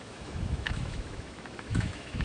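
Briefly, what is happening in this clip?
Wind buffeting the microphone in gusts during a snowstorm, coming as low rumbling surges.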